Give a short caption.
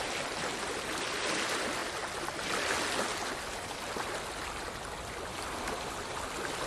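Steady rush of running water, like a stream.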